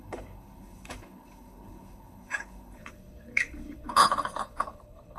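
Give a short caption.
Metal clicks and knocks from an espresso portafilter being handled and twisted into the group head of a Breville Barista Express espresso machine.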